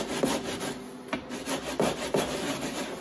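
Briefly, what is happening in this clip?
Raw potatoes being grated by hand on a wire-mesh grater: a rapid rasping scrape, stroke after stroke, with a few brief pauses.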